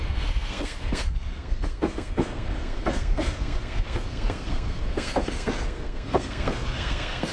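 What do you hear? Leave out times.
Long freight train passing at speed: a steady rumble with rapid clicking of the wagons' wheels over rail joints, and strong wind buffeting the microphone.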